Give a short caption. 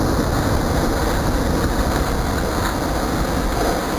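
A tall coal hopper tower toppling and collapsing as it is winched over, heard as a continuous loud rumble with clatter of falling debris.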